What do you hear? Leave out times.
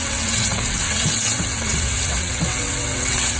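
Diced onion sizzling as it sautés in olive oil in a pan, a steady high hiss, with a wooden spoon stirring and scraping in short clicks now and then.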